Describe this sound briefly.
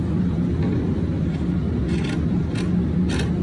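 Scissors cutting through cloth: a series of irregular short snips and clicks from the blades, over a steady low hum.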